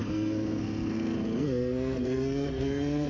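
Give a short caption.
Dirt bike engine accelerating up through the gears: the pitch climbs, drops back at each upshift and climbs again. This happens in two runs.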